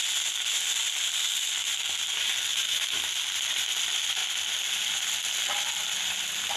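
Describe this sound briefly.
Water sizzling in a hot kadai of sautéed beetroot and onion, the hiss dying down gradually as the pan cools, while a wooden spatula stirs and scrapes the vegetables.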